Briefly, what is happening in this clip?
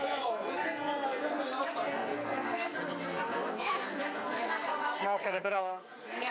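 Many people talking at once in a large room: steady overlapping conversation.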